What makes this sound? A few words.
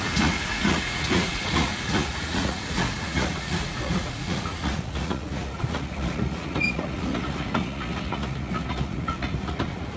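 steam train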